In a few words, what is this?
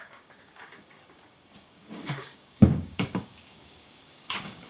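pouring liquid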